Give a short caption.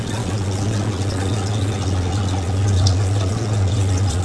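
Aquarium water bubbling and fizzing steadily as a stream of air bubbles rises through the tank, over a low steady hum.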